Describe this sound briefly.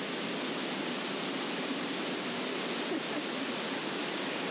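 Swollen, muddy river in flood rushing through rapids: a loud, steady rush of water that does not let up.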